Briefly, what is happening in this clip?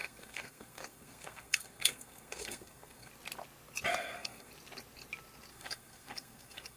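Soft, close-miked chewing and mouth clicks of someone eating bulgogi over rice.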